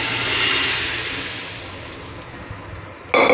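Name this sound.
sizzling food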